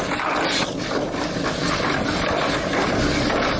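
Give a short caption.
Tamiya Mini 4WD cars running around an aluminium track, a continuous whirring with frequent sharp clacks as they strike the track walls.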